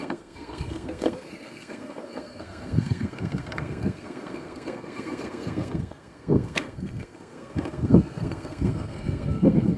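RC rock crawler's electric drive motor whining faintly as the truck crawls over rock. Its tyres and chassis knock and crunch against the stone in irregular bursts that get louder and busier toward the end.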